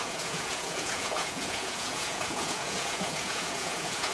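Steady hiss of running water, with a few faint clicks.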